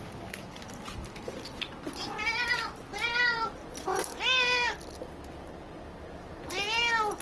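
Female tabby cat meowing insistently four times, each call rising then falling in pitch, with a few light clicks and taps between them. The meows are her demand for a ball of brushed-out cat hair held out of her reach.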